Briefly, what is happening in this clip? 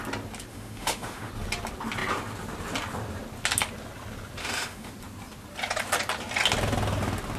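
Small seed-eating birds feeding at a plastic-bottle feeder of sorghum seed: scattered sharp taps and clicks of beaks and claws on the hard plastic.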